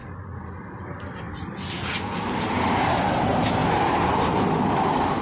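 An engine running with a steady low hum. It swells louder for a few seconds midway, then eases off.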